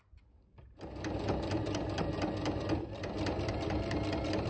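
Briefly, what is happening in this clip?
Domestic electric sewing machine stitching felt onto a fabric page.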